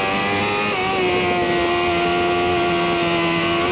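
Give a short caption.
Proto CM TracKing hillclimb racing prototype's engine running hard at high revs, heard from inside the cockpit. The pitch holds high through long pulls and dips briefly several times before climbing again.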